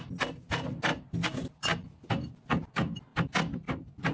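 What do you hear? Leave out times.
Drinks bottles, glass and plastic, set down one after another on glass refrigerator shelves.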